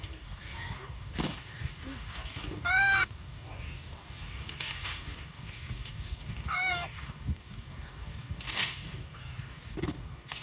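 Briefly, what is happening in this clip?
Baby long-tailed macaque giving short, high squealing cries.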